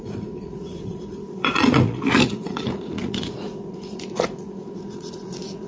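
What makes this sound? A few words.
jar lid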